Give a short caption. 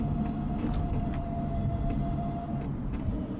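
A scooter's motor whining steadily as it rides along a concrete trail.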